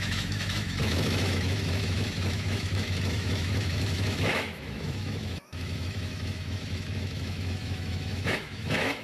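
Two superbike engines running together, the Ducati V4 R's V4 idling loudly over the Honda CBR600RR's inline-four. Short throttle blips about four and a half seconds in and again near the end, with a momentary break in the sound just past halfway.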